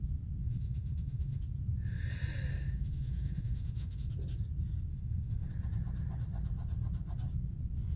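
Quick scratchy rubbing strokes on paper, as chalk is worked onto a paper-pieced shape, in several short runs over a steady low hum. A short squeak about two seconds in.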